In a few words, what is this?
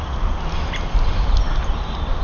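splash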